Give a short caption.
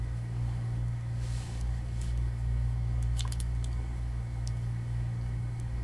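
Steady low electrical hum with faint higher tones above it, and a few faint light ticks from the multimeter probes being handled against the battery terminals.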